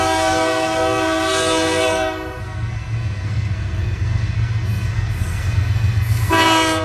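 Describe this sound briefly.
Union Pacific diesel freight locomotive approaching with its engines rumbling and sounding its air horn in the grade-crossing pattern: two long blasts, a short one.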